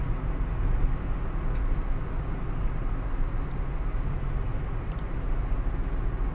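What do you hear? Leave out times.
Steady road and engine noise heard from inside a moving car's cabin, tyres on asphalt with the engine running at cruising speed.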